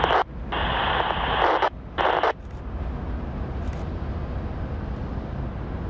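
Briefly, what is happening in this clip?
Railroad radio traffic on a scanner.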